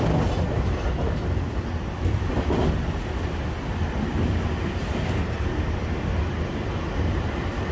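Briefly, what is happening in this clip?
JR West 225-series electric train running at speed, heard from inside its motor car: a steady rumble of wheels on rail. Several louder clattering strokes from the track come through now and then.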